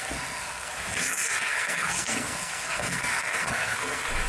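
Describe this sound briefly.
Desi chicken pieces sizzling in oil in a stainless-steel pot while being stirred with a silicone spatula.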